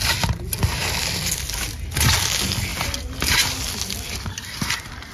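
Hands squeezing and mixing chopped green stalks with spices in a bowl: irregular crinkling, crunching rustles, with a few louder squeezes partway through.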